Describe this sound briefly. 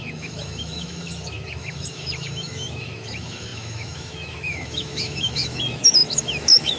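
Pleci dakun white-eye singing.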